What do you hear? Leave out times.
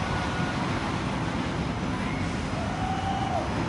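Steady outdoor amusement-park background noise, with a few faint high tones that waver up and down.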